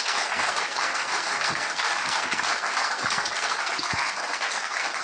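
Audience applause: many people clapping at once, holding steady.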